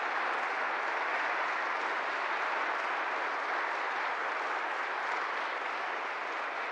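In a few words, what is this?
applause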